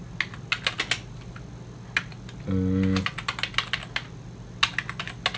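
Typing on a computer keyboard: clusters of quick key clicks, with a brief low hum about halfway through.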